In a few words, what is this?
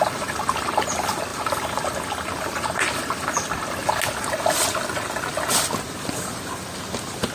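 water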